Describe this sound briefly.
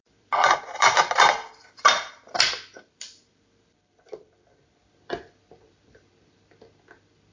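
Interchangeable waffle plates of a small electric waffle maker being unclipped and fitted into it.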